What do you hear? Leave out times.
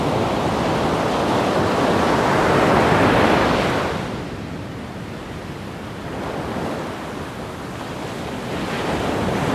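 Wind blowing in gusts, a rushing noise that swells and dies away several times.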